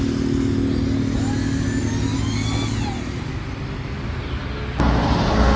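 Engine running steadily with a low hum that fades about three seconds in, then a louder vehicle engine from about five seconds in.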